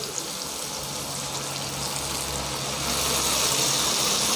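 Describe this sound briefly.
Tamarind water being poured from a ladle into a frying pan of hot oil and sautéed turkey berries.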